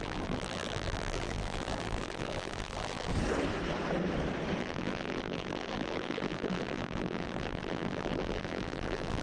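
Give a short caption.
Small sea waves lapping and splashing against the boulders of a rock breakwater.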